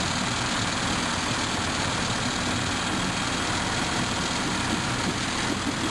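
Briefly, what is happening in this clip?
Miniature railway train running, heard from aboard: a steady engine-and-track drone with wind noise.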